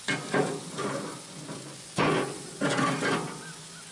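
Ribs sizzling over hot charcoal on a grill. A forged steel rib flipper scrapes and clatters against the metal grill grates several times as the ribs are turned.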